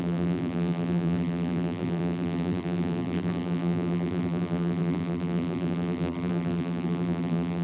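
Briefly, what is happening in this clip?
Boeing 777-300ER cabin noise in flight: the steady roar of airflow and engines heard from an economy seat, with a steady low hum underneath.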